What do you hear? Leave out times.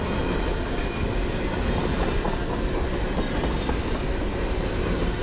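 Long freight train rolling past, a loud, steady rumble of its cars' wheels on the rails.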